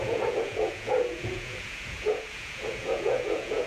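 A dog barking and vocalizing in short bursts, about five in a row, the loudest about a second in.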